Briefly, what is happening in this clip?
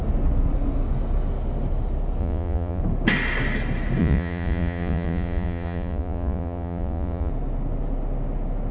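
City bus at a stop with its engine running.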